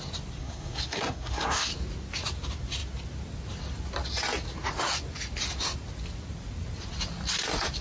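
Pages of a paper photobook being turned by hand, each turn a soft rustle and swish of paper, three turns about three seconds apart.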